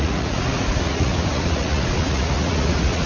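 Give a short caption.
Niagara's Horseshoe Falls heard close up: a loud, steady, unbroken rush of falling water and spray, heaviest in the low end.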